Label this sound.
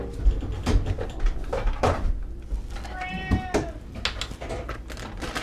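cat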